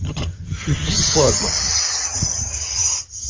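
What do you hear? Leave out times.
A snake hissing in defence with its mouth gaping.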